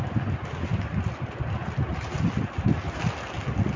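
A plastic courier bag rustling as it is handled and torn open by hand, over an irregular low rumble like wind buffeting the microphone.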